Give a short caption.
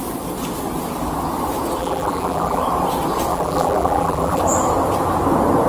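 Insects buzzing in the trees, a dense droning hum that grows steadily louder.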